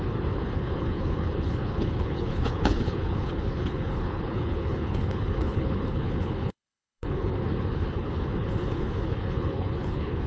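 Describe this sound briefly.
Steady city traffic noise, a low, even rumble from the streets below, heard through an outdoor webcam's microphone.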